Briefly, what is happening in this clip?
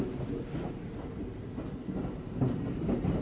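St. Louis Car Company R42 subway train running along the station platform, its wheels clacking over the rail joints in an uneven run of knocks.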